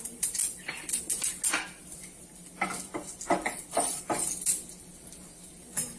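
Dried red chillies and mustard seeds crackling with scattered pops in a little hot oil in a nonstick frying pan. A wooden spatula stirs and scrapes the pan around the middle.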